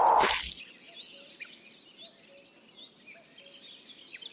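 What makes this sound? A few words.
arrow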